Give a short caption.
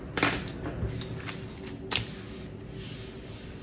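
Stationery being handled on a wooden desk: a few scattered sharp taps and light rustling of paper and packaging as notebooks, covers and a pen are picked up and set down.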